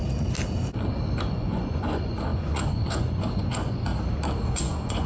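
Kuntech KT-3209 timing chain press tool being screwed in by hand on a timing chain to press in a connecting piece: one sharp click about half a second in, then even ticking at about three ticks a second as the spindle turns.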